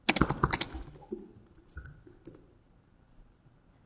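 Computer keyboard keys tapped in a quick run of about eight to ten clicks, then a few single clicks about a second in, at two seconds and at two and a half seconds.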